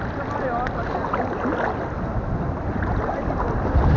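Sea water lapping and wind rumbling on an action camera's microphone held at the water's surface, a steady low rush, with faint voices far off.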